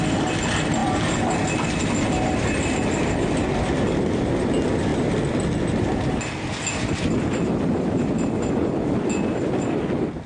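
Hydraulic hook haulers running on a fishing boat's deck as they haul in mackerel lines: a steady mechanical rattling clatter with many small clicks.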